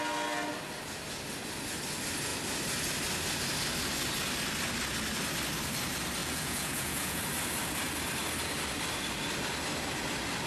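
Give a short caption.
Freight train cars rolling past, a steady rumble and clatter of wheels on the rails.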